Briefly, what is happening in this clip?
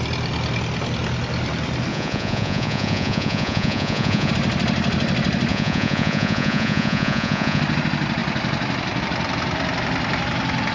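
Several vintage tractor engines running as the tractors drive past one after another.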